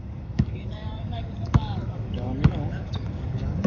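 A basketball being dribbled on a hard outdoor court: four sharp bounces about a second apart.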